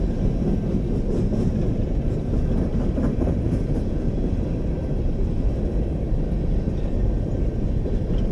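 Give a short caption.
BNSF freight train of coal gondola cars rolling past, a steady rumble of steel wheels on the rails.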